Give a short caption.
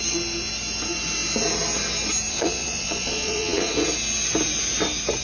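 Handheld rotary tool spinning a brush attachment with a steady high whine. The brush knocks and scrapes irregularly against the plastic case of a solar fence energizer as cobwebs are brushed out of it.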